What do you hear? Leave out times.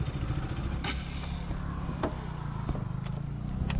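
Motorcycle engine idling steadily, with a few sharp clicks and clatter over it.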